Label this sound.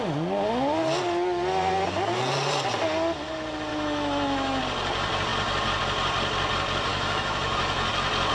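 race car engine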